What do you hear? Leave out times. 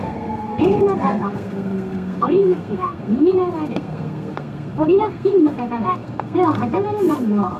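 Onboard running sound of a JR Kyushu 305 series electric train.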